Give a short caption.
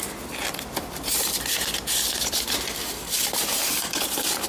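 Plastic parts bags and paper crinkling and rustling as a hand digs through a case of small typewriter parts and unfolds a folded paper note, with quick sharp clicks among them.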